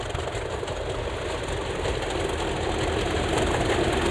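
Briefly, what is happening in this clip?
Colas Railfreight Class 37 diesel locomotive, with an English Electric 12CSVT V12 engine, working under power as a test train approaches, passes close by and draws away.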